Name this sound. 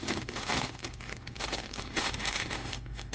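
plastic wrapper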